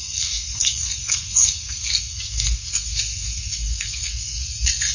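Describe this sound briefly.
Close-miked chewing and crunching of raw lettuce and other crisp raw vegetables, with many irregular wet clicks and crunches over a steady hiss.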